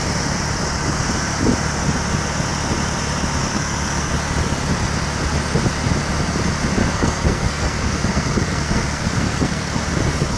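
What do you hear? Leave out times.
Can-Am Spyder three-wheeled motorcycle riding at road speed, its engine running under a heavy rumble of wind on the microphone.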